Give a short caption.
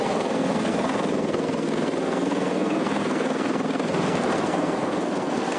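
MV-22 Osprey tiltrotor with its prop-rotors tilted up in helicopter mode, flying low overhead and descending to land: a loud, steady rotor and turbine drone.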